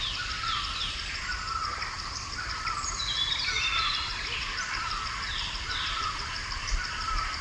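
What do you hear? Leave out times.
Forest birdsong from several birds at once: runs of short repeated notes and quick falling whistles, over a steady high-pitched buzz.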